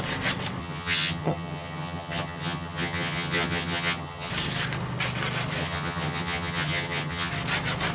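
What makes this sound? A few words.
paintbrush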